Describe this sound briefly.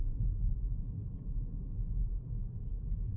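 Car cabin noise while driving.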